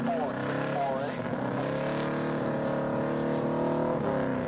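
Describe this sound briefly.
Big-block Ford V8 of a 1964 Fairlane land-speed car, bored out to 557 cubic inches, running loudly.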